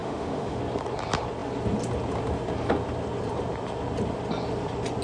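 A cat rummaging in a cabinet under a sink, among bottles and a toilet-paper roll: faint rustling with a few light ticks and knocks, three of them a little more distinct than the rest.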